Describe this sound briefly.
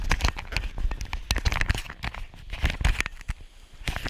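Irregular knocking and rubbing handling noise from a hand gripping a surfboard right beside its mounted action camera while the board is carried.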